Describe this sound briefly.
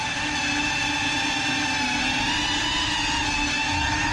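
FPV quadcopter's motors and propellers whining steadily while it hovers low, the pitch holding nearly level with slight wavers.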